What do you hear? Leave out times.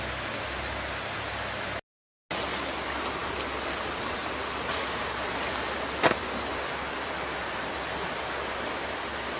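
Steady rush of flowing river water.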